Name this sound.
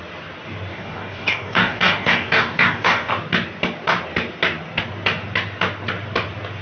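dough patting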